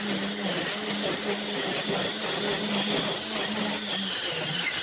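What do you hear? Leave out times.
String trimmer running at speed, cutting grass with a steady high whine over the hiss of the cutting line.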